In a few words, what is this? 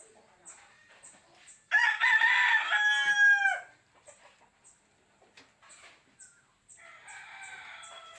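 rooster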